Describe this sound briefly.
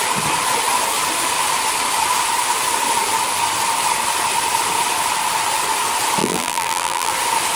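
Large horizontal band sawmill running, a steady machine noise with a constant whine.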